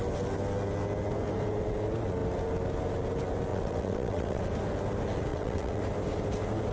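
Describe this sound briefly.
Motorcycle engine running hard at high speed, heard from on the bike with wind rush over it, its pitch rising and falling gently with the throttle.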